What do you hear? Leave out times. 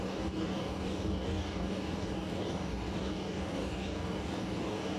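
Robin HR200 light aircraft's piston engine and propeller running steadily at constant power in level flight, heard inside the cockpit.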